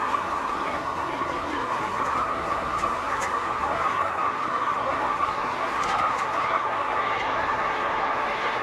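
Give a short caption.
Calgary C-Train light rail vehicle (Siemens-Duewag U2) running along the track, heard from the driver's cab: a steady rumble of wheels on rail with a steady high whine over it and a few faint clicks.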